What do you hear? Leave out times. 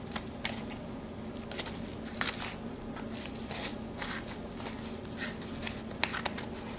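Scissors snipping through the edge of a plastic mailer bag.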